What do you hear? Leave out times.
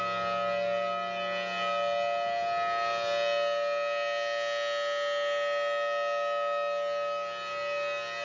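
Federal Signal Thunderbolt 1000T blower-driven rotating siren sounding a steady dual-tone alert: a loud two-note chord held at constant pitch, swelling and fading as the horn turns.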